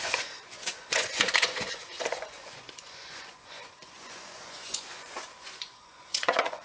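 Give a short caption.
Close handling noise of plastic and metal objects being picked up and set down.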